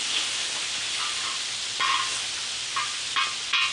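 Chicken wings and bacon sizzling in hot oil on a propane-fired plow-disc cooker. A metal spatula scrapes and clacks against the steel disc a few times, the loudest clack near the end.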